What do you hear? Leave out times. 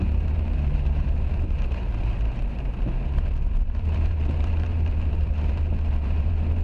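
Heavy rain falling on a moving car, heard from inside the cabin: a steady hiss of rain and wet-road tyre noise over the low, even drone of the car driving at speed.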